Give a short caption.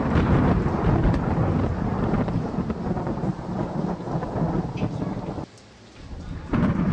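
Heavy rain with thunder.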